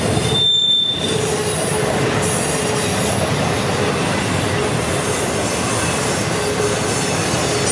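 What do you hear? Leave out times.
Model freight train rolling past on a curve: a steady rumble of the cars' wheels on the track, with thin high-pitched wheel squeals coming and going.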